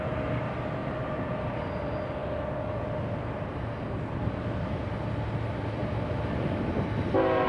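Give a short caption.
Freight train approaching with a steady low rumble, led by a CSX GE ET44AC-H locomotive.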